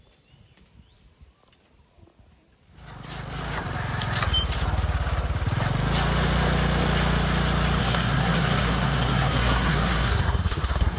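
A small engine running steadily at an even pitch, coming in loudly about two and a half seconds in after a faint start.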